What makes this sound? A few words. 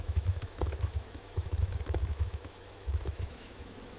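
clicking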